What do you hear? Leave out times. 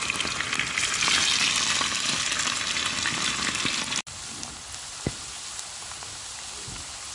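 Potato sticks frying in a pan of hot oil over a campfire.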